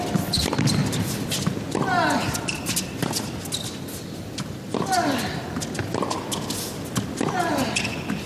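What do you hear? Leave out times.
Tennis rally on an indoor court.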